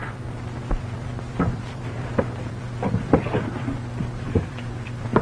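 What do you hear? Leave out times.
Steady low hum of an old 1930s optical film soundtrack.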